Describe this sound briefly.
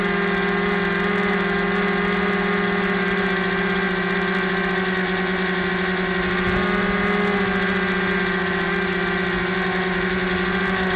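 Electric motor and propeller of a Yellow Bee RC trainer plane running in flight, heard from a camera mounted on the plane: a loud, steady hum.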